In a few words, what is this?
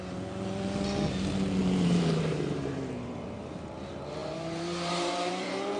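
motorcycle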